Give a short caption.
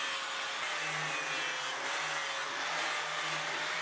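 Angle grinder with a flap disc running steadily while grinding the edge of a steel plate, with a steady motor whine over the grinding noise.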